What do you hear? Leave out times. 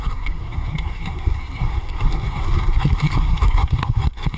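Downhill mountain bike descending a rough, stony trail at speed: a constant rumble and rattle of tyres, suspension and frame over rocks, with many sharp knocks from bumps and wind buffeting the microphone.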